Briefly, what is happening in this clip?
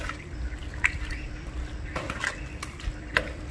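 Raw squid being squeezed and turned by hand in a wet marinade in a plastic bowl: irregular wet squelches and sharp little clicks, with a faint steady hum underneath.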